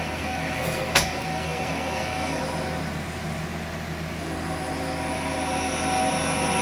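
Union Pacific diesel freight locomotives approaching, a steady rumble that grows louder over the last few seconds, heard through a computer speaker playing a railcam livestream. A single sharp click about a second in.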